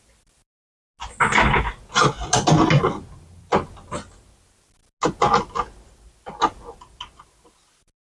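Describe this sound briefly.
Handling noise inside an opened CD changer.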